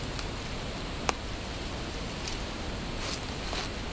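Footsteps rustling and crunching through dry fallen leaves, with scattered crackles and one sharp snap about a second in.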